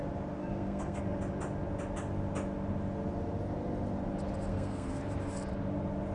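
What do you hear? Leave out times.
Cabin sound of a Walkers Limited A-series electric multiple unit pulling out of a station: a steady electric traction hum with several held tones over the rumble of wheels on rail.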